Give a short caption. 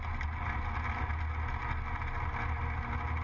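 Gilera Runner 180 scooter's two-stroke engine running steadily under way, mixed with wind noise.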